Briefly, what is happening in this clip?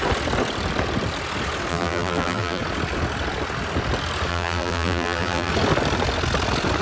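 Restored Ford 3600 tractor's three-cylinder diesel engine running steadily as the tractor drives along the road.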